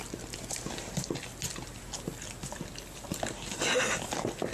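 Black Labrador licking and smacking its mouth on peanut butter: faint, scattered wet clicks and smacks, with a brief louder burst of noise about three and a half seconds in.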